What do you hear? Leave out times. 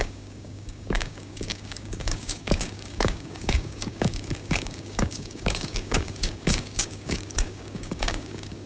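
Footsteps on a packed-dirt ground.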